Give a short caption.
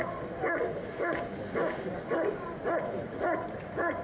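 German shepherd barking at the sleeve-wearing helper in protection work.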